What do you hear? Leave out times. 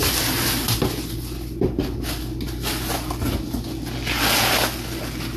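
Boxed vinyl figures and a cardboard shipping box being handled: two spells of rustling and scraping of cardboard and plastic packaging, with a few sharp taps.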